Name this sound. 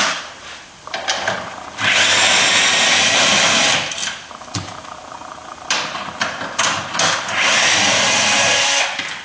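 cordless drill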